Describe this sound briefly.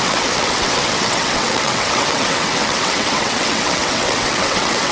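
Creek water rushing over rocks and a small waterfall, a steady rushing hiss.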